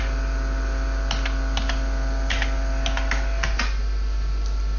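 Computer keyboard typing: about nine separate keystrokes spread over the first four seconds, then only a steady low electrical hum.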